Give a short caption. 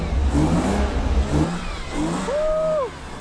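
BMW E36 sedan's engine revving up and down repeatedly as the car is drifted on snow, each rev a quick rise and fall in pitch.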